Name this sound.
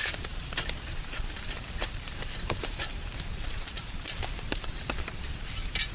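rain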